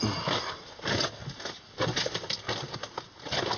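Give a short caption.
Footsteps crunching and scuffing on loose broken rock in a narrow mine tunnel, uneven and irregular, with brief scrapes.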